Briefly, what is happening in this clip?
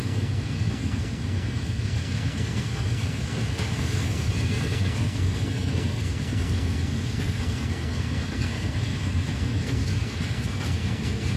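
Freight train's gondola cars rolling past: a steady, loud rumble of steel wheels on rail, without a break.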